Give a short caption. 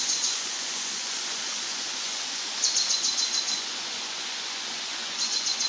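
Steady rush of flowing water.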